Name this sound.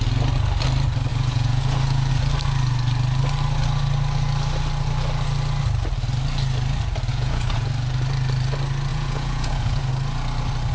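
motorcycle engine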